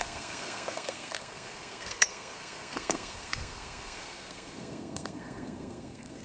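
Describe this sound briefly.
Metal hand press worked on a wooden cutting board: many sharp clicks and metallic clinks as garlic and lemon halves are pressed.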